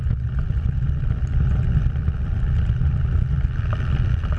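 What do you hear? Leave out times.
1971 Thiokol snowcat's engine running steadily as the machine drives through deep snow, heard from on board as a low, even drone.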